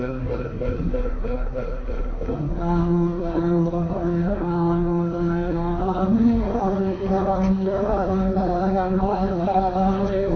Seoul - Great Hero Hall, Seoul
Outside The Great Hero Hall, Seoul